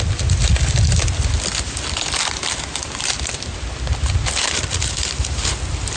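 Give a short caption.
Crackling and rustling as a freshly dug tree stump with soil on it is handled among dry leaf litter, with scattered sharp clicks.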